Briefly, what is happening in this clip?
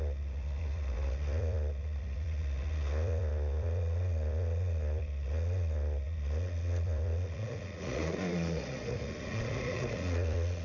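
Sand rail engine running low and steady.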